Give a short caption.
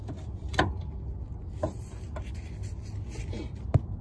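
Socket ratchet on a long extension working a bolt in the engine bay: the ratchet rasps and clicks as the handle swings back.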